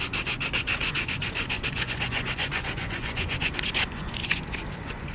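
Folded fine-grit sandpaper rubbed quickly back and forth through a notch in a PVC bow tip, about nine even strokes a second, rounding the notch's edges so the bowstring won't fray. The sanding stops about three and a half seconds in, leaving a few light handling sounds.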